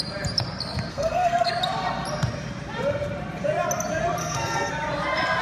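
Basketball game on a hardwood gym floor: the ball bouncing a few times and brief high sneaker squeaks, with players' and spectators' voices calling out over them in the echoing hall.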